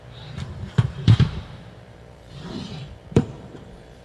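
A few sharp knocks and thumps picked up by a microphone being handled at a table, the loudest about a second in and another sharp one near the end, with a faint rustle between them.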